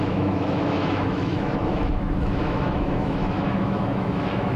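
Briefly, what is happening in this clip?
A de Havilland Canada DHC-3 Otter's single propeller engine droning as it flies past and climbs away, its pitch falling slowly.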